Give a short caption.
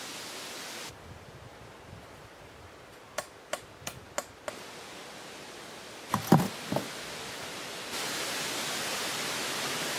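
Steel mason's trowel scraping and tapping wet mortar on concrete blocks.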